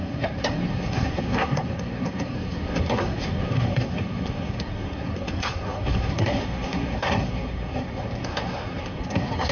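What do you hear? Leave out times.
Pressed-steel toy truck being taken apart: scattered light metal clicks and scrapes as its bent tab fasteners are pried.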